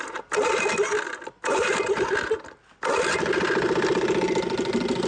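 West Bend-built Elgin 7.5 hp two-stroke outboard motor being started: it fires in three short sputtering bursts that die away, then catches a little over two and a half seconds in and keeps running steadily.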